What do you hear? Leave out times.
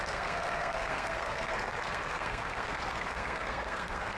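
Arena crowd applauding steadily, dense clapping that slowly eases off.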